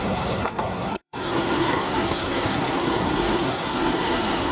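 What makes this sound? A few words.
machinery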